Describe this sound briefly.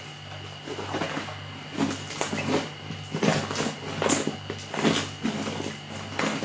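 Fluffy shaving-foam slime being squeezed, folded and stretched by hand, giving irregular sticky squelches and small pops, over a low steady hum.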